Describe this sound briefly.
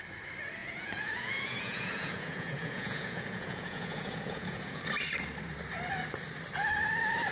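Traxxas Slash 4x4 electric RC truck on oversized 1/5-scale monster truck tires driving on pavement. Its motor whine rises and falls in pitch as it speeds up and slows, over a steady rumble from the tires.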